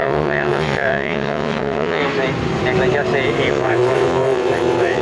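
Autograss race car engines running around a dirt oval, with one engine held at steady revs through the second half as a car comes round the bend.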